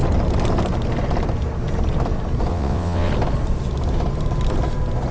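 Steady low rumble of a bus engine and road noise, heard from inside the passenger cabin while the bus drives.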